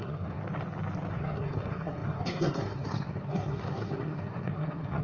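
Water at a rolling boil in a clay pot full of taro chunks, bubbling steadily. A brief clink about two seconds in.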